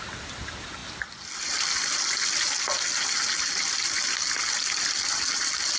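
Bacon sizzling in a frying pan on a camp stove: a steady hiss with scattered small pops, starting about a second in.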